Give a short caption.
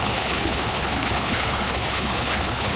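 Hot chilli-soy sauce sizzling steadily in a pan on the stove as fried chicken wings are dropped into it, with a few faint ticks.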